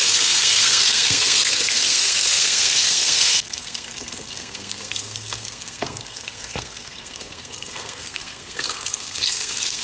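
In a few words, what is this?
frying oil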